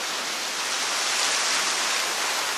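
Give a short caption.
Shallow wave wash rushing in over flat sand.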